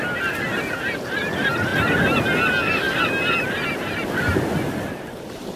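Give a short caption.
Ocean surf breaking on a beach.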